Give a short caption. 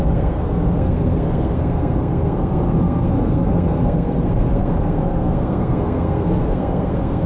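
Steady engine and tyre-on-road noise of a car driving along, heard from inside the cabin.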